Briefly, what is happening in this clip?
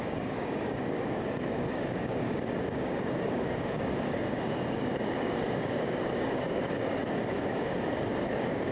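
A motorcycle underway at steady speed: an even rush of wind and road noise over the engine.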